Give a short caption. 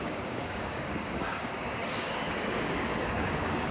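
Steady rushing noise of inline skates rolling fast on wet asphalt, mixed with wind on the microphone, growing slowly louder.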